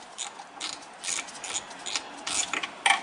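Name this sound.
ratchet wrench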